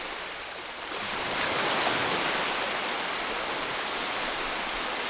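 Steady rush of ocean surf, swelling about one and a half seconds in and easing off toward the end.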